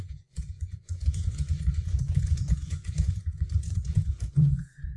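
Typing on a computer keyboard: a quick, uneven run of keystrokes with a short break about half a second in.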